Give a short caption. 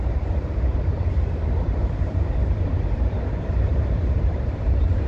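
Outdoor city traffic ambience: a steady wash of passing vehicles, with wind buffeting the microphone as a fluctuating low rumble.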